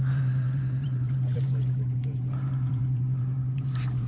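Boat engine running steadily: a constant low hum that does not change.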